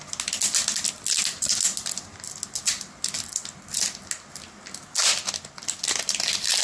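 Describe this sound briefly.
Foil Pokémon booster pack wrapper crinkling and being torn open by hand.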